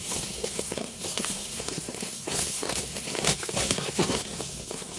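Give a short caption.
Irregular crackling and rustling as a plastic-bag-covered hand digs through dry soil and tangled roots of mango ginger in a fabric planter bag, with many small clicks of roots and plastic.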